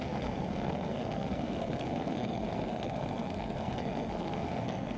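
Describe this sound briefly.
Handheld propane torch burning steadily with an even rushing noise as it heats a 3/4-inch copper sweat joint to soldering temperature.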